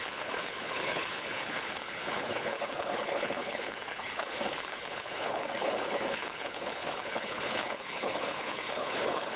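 Steady road and engine noise heard inside a moving car's cabin.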